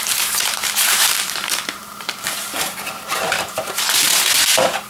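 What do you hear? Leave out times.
Paperboard oatmeal box being opened by hand.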